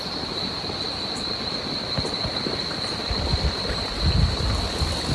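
Insects calling in one continuous, steady high-pitched drone, starting suddenly. A low rumble joins a little past halfway.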